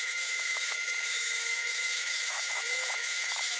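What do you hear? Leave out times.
A cordless die grinder with a carbide burr grinding out a cast-iron engine port, running steadily with a low hum.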